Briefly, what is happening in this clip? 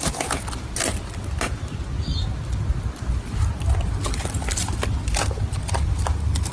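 Footsteps crunching on gravel at a slow walk, in irregular crunches and clicks.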